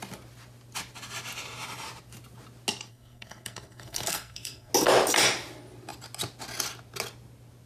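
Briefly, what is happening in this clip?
Scattered clicks, knocks and scrapes of a metal pipe-primer can and its lid being handled in a plastic bucket.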